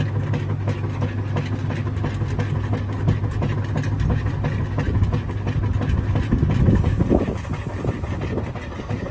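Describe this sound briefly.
Maytag Heritage top-loading washing machine running, a steady low motor hum with a few louder bursts.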